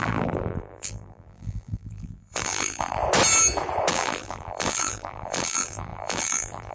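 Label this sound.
gunshot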